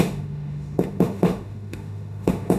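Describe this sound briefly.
Small hammer tapping the steel jaws of a pair of cuticle nippers laid on a steel block, straightening a nicked jaw before sharpening. The taps are sharp and metallic and come in four quick runs: about ten.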